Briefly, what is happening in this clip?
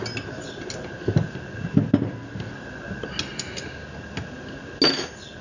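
Metal hand tool clinking, tapping and scraping against a car starter motor's housing and solenoid terminal as it is worked on by hand: irregular light clicks and knocks.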